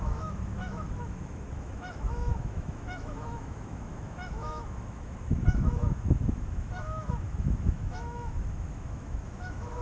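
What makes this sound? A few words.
goose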